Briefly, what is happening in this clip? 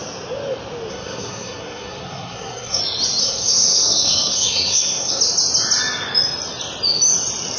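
Woodland birdsong.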